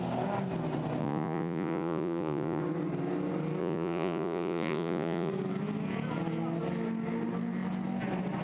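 Folkrace cars' engines running hard at high revs as the pack races round the circuit, their pitch rising and falling slowly.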